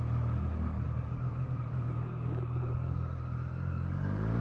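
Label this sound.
motorcycle engine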